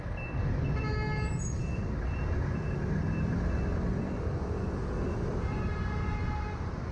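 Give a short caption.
Dense city motor traffic heard from a moving scooter: a steady low rumble of engines and road noise, with three short car-horn toots.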